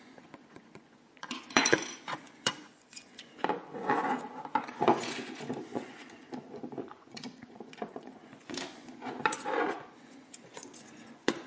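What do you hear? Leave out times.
Small plastic model-kit parts and a thin metal rod handled and fitted by hand.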